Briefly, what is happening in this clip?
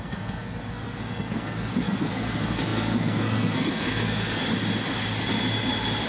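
Diesel passenger railcar passing on the track.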